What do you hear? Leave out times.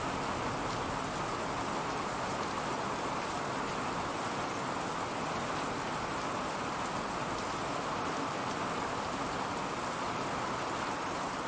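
Heavy, steady rain pouring down during a thunderstorm.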